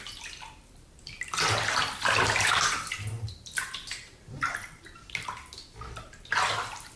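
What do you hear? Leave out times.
Water being stirred and sloshed about in a bathtub.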